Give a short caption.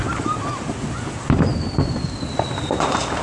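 Distant fireworks going off: scattered sharp bangs and pops of differing strength.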